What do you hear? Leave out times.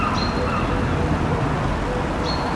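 Birds chirping in short high calls several times over a steady low rumble from a distant freight train crossing a viaduct.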